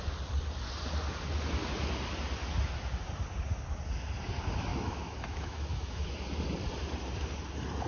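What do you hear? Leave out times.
Small waves breaking and washing up a sandy beach.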